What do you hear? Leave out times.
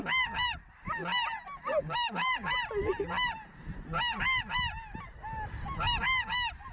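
A dense chorus of snow goose calls: many high, quick honks overlapping without a break, with an intermittent low rumble underneath.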